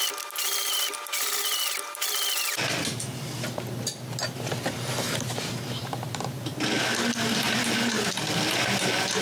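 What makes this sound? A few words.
sewing machine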